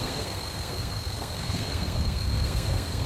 Lake Wister State Park
Recorded from a lakeside campsite. The sound of the waves from the lake coming ashore are heard.
Recorded with a Zoom H5
Oklahoma, United States, 12 April 2022, 21:00